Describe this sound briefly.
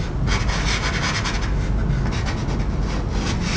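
Chalk pastel stick rubbing and scratching across paper in runs of short strokes.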